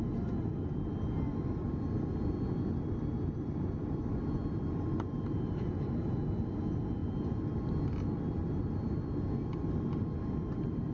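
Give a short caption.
Airbus A330-300 cabin noise on short final approach: a steady roar of the engines and the airflow over the airframe, with a faint steady high whine above it.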